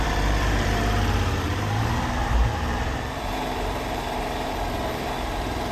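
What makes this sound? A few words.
truck engine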